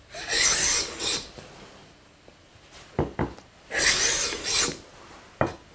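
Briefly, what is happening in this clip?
Cabinet scraper pushed along a wooden board in three passes, its blade rasping across the surface. The blade has just been set to engage by a turn of the thumb screw. A few sharp knocks come between the passes.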